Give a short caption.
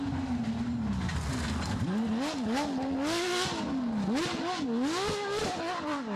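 Porsche 997 GT3 rally car's flat-six engine at full throttle, its revs swinging up and down through a loose-surface corner with several sharp cracks.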